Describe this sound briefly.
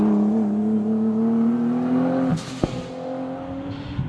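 Nissan Skyline R32 GTS-t's turbocharged 2.0-litre straight-six revving hard as the rally car drives past at speed, the pitch climbing through each gear and dropping at each shift. Several passes follow one another.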